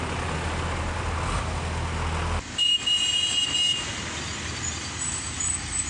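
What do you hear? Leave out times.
Tata Starbus bus engine running with a steady low drone as the bus drives past, with people's voices.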